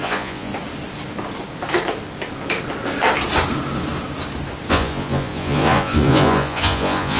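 A paper banknote, a 10 euro note, crinkling and crackling in the fingers as it is folded and creased. There are irregular sharp crackles, which grow busier about four and a half seconds in as the folded note is pressed flat.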